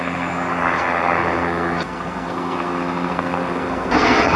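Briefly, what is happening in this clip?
Helicopter with a pesticide spray boom flying low.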